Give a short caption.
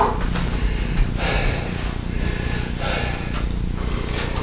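A man breathing hard after a set of dumbbell exercises.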